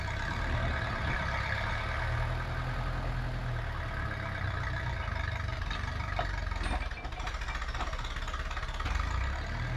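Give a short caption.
Small grey Ferguson TE20 tractor's engine running, its note rising and falling as the throttle and load change. There are a few brief sharp clicks along the way.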